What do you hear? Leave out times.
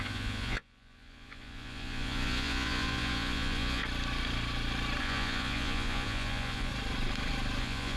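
Off-road vehicle engine running on a muddy trail, rising and easing with the throttle.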